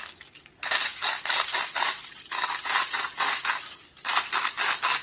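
Sea salt grinder being twisted, its mill crunching salt crystals in a fast grainy crackle, in several bursts with short pauses between them.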